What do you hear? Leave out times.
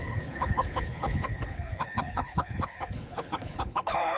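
Gamefowl roosters crowing and clucking, several birds calling at once with rapid repeated clucks.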